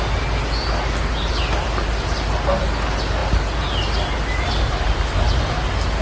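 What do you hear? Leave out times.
Wild birds chirping and calling over a steady hiss of heavy rain.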